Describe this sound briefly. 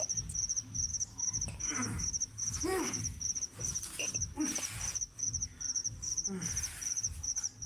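Cricket chirping.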